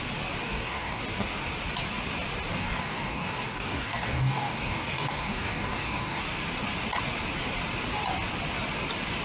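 Computer mouse clicking: single short, sharp clicks a second or two apart, one of them a quick double click, over a steady hiss.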